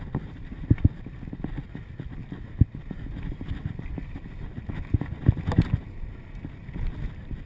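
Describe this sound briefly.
Mountain bike riding fast over a dirt singletrack: a steady low rumble of tyres on packed dirt and leaves, broken by frequent sharp knocks and rattles as the bike goes over roots and bumps.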